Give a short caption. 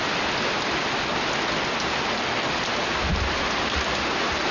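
Heavy hurricane rain pouring down steadily on a roof and porch screen enclosure, an even hiss.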